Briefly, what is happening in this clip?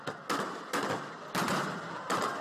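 Aerial fireworks shells bursting in a rapid, irregular string of loud bangs.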